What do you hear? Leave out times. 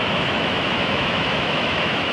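Surf washing up on a pebble beach, a steady rush of breaking waves.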